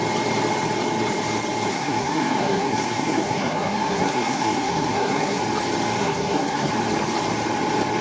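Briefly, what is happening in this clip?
Twin Honda 225 four-stroke V6 outboard motors pushing a power catamaran at cruising speed.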